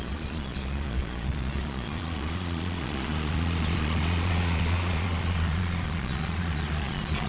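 Distant QSY-class diesel-electric locomotive engine droning steadily as the express train approaches, growing slightly louder about halfway through.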